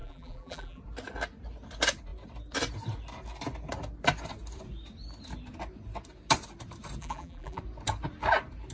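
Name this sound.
cordless drill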